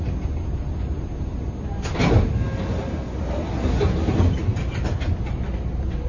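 Hawker Siddeley-built 01200-series Orange Line subway car running, heard from inside the car as a steady low rumble. About two seconds in, a louder burst of rattling noise rises and fades away over the next few seconds.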